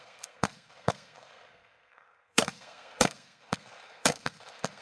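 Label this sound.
rifle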